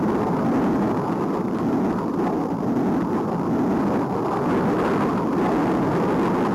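Steady, even rushing noise of a jet aircraft in flight.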